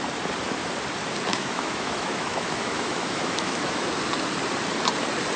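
Steady rushing of a shallow creek's running water, with a few faint clicks over it.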